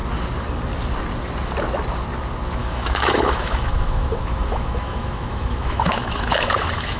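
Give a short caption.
A hooked fish thrashing and splashing at the water's surface close to the bank in several short bursts while it is played in on rod and line, over a steady low rumble.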